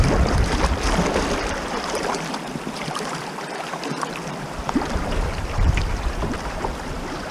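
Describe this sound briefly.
Moving river water washing and lapping around a canoe's hull, with scattered small splashes and knocks from paddling.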